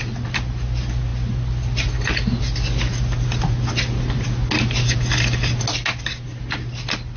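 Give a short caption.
Scattered clicks, taps and light rattles of plastic covers and parts being handled and lifted off a chainsaw during disassembly, over a steady low hum.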